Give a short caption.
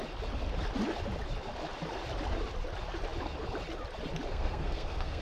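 Sea water washing and gurgling against a rocky shore, with a steady low rumble underneath.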